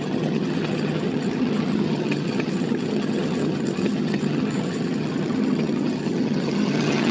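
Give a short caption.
Bamboo train (norry) running along the rails, its small petrol engine droning steadily while the platform rattles over the track.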